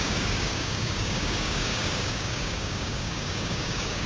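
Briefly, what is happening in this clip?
Heavy rain of a nor'wester thunderstorm, a steady rushing that swells and eases several times as the storm gusts.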